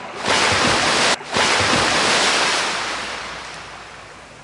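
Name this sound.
waves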